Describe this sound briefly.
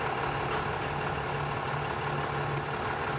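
An engine idling steadily.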